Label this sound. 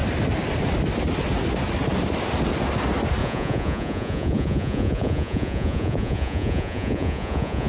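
ocean waves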